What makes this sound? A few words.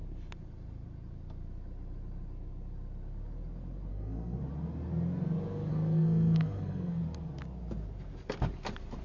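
car engine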